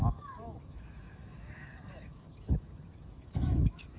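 Cricket chirping in a fast, even pulse of about six chirps a second, pausing for about a second and a half in the middle. A few dull low thumps come at the start and near the end.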